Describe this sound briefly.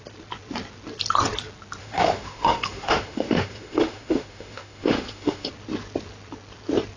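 A person chewing food close to a microphone.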